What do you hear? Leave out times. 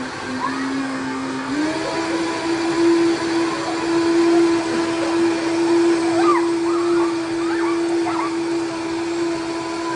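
Countertop blender motor running steadily while blending a smoothie.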